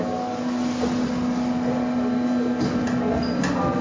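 Lift car travelling in its shaft, heard from on top of the car: a steady hum with rushing noise, and a few sharp clicks about three seconds in.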